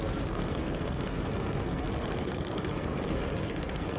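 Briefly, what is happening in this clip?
River passenger launch MV Karnaphuli-3 under way at speed: a steady engine drone mixed with the rush of water from its bow wave.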